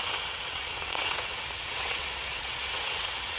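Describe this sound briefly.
Hot cast copper ingot quenched in a bucket of water.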